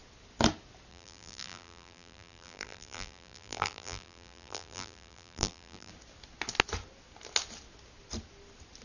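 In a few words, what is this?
slime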